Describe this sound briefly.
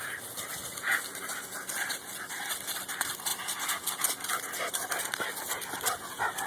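Husky puppy panting in quick, faint breaths, over dry leaves crackling underfoot.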